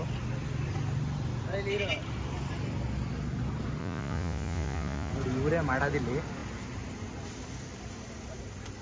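Steady low rumble of road traffic, easing off about six and a half seconds in.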